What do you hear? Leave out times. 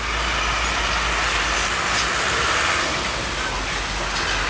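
Road traffic with heavy diesel trucks moving slowly past, a low, steady engine sound throughout.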